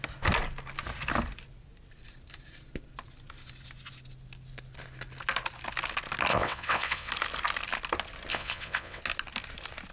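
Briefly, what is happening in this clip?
A pressed gym chalk block being snapped and crumbled by hand into powder.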